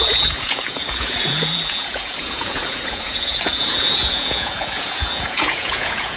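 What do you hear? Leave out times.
Footsteps wading and splashing through a shallow rocky stream, with a few sharp knocks of feet or stones on rock. A steady high insect trill runs underneath.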